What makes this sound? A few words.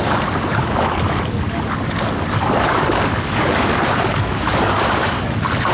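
ocean waves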